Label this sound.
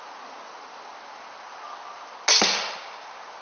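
crossbow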